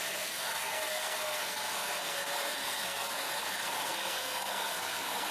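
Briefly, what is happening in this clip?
Cordless electric screwdriver running steadily while driving a screw back into a vacuum cleaner's base plate.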